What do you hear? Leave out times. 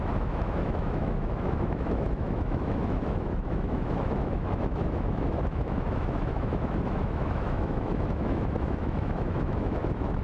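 Steady rush of wind on a GoPro's microphone as it rides on a moving vehicle, with road and engine noise mixed in underneath.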